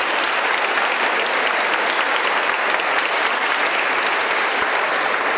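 Congregation applauding steadily, many hands clapping at once.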